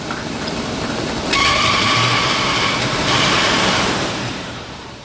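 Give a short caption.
Ford F-250's engine being revved.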